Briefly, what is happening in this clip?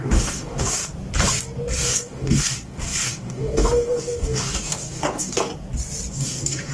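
Cards being swirled and spread by hand across a desktop: irregular soft swishes and taps as the cards slide over one another and the table.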